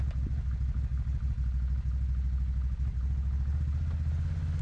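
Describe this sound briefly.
Can-Am XMR ATV engine running steadily with a low, even note.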